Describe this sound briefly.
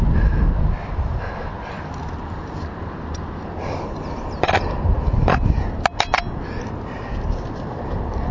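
Rock climbing picked up on a head-mounted camera microphone: an uneven rumble of wind and body movement.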